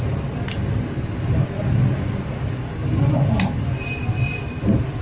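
Steady low background rumble, with a few sharp clicks and a duller knock as a metal spudger and fingers work on the opened phone's frame.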